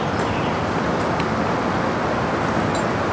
Ascending 80 feet, above the tree canopy, up a sensor-laden flux tower with a researcher from the University of Wisconsin. Metal sounds are from the climbing harness hardware. Generator buzz, birds, slight breeze in trees.
Wisconsin, United States of America